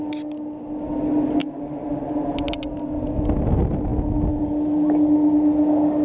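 Onboard sound of an amusement ride swinging riders upside down: a steady hum from the ride's drive, with wind rumbling on the microphone swelling around the middle and a few sharp clicks or rattles, several in quick succession about two and a half seconds in.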